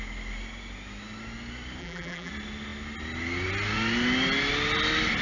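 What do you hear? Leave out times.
Motorcycle engine pulling up through the revs as the bike accelerates.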